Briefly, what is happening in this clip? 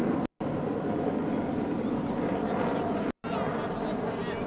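F-14 Tomcat's twin jet engines in afterburner, a steady, dense jet noise as the fighter passes.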